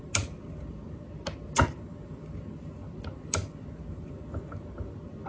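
Small scissors clicking and snipping as the blades nick the insulation of a speaker wire: four sharp clicks at uneven intervals, then a few faint ticks.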